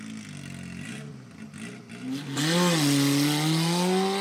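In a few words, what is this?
4x4 engine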